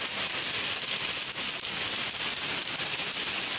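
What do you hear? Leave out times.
Steady heavy rain falling on puddled ground and tree foliage: a dense, even hiss that holds without a break.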